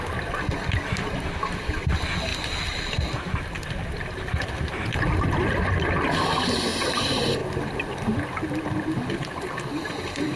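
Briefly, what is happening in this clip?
Scuba diver breathing through a regulator underwater: a gurgling rush of exhaled bubbles.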